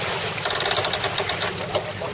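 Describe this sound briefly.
Melges 24 racing sailboat under way, with a steady hiss of wind and water.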